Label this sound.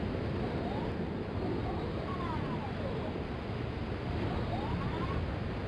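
ocean waves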